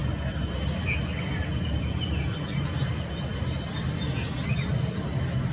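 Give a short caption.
Outdoor ambience: a steady high-pitched insect drone over a low rumble, with a few faint short bird chirps scattered through.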